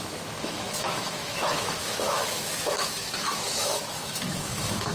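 Grated carrots sizzling in ghee in a pan on a high flame while sugar is stirred in with a spatula, which scrapes and knocks against the pan several times over the steady sizzle.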